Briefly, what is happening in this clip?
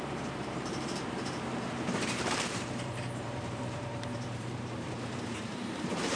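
Bus engine and road noise heard from inside the passenger cabin of a moving bus: a steady low engine hum under a rushing tyre-and-road noise.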